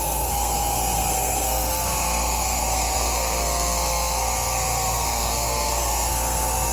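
An old Engineered Air rooftop condensing unit running: a steady machine hum and rush of air, with a faint steady whine above it.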